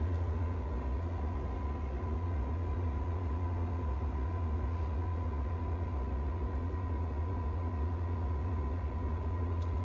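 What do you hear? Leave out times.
Diesel locomotive of a FrontRunner commuter train idling while stopped at the platform: a loud, steady low drone with a few steady tones above it.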